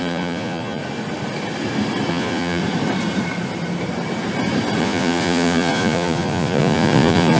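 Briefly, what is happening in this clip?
Passenger coaches rolling past as a train pulls out, the wheels clacking in a steady rhythm over the rail joints under a high, steady squeal.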